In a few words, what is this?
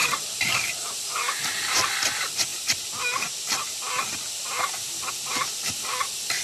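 poultry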